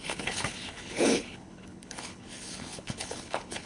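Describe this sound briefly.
Paper being handled and folded: irregular rustling and crinkling with small clicks as a sheet of craft paper is creased and turned, with a couple of slightly louder rustles.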